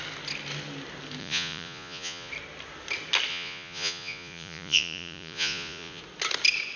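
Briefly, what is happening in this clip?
Badminton rally.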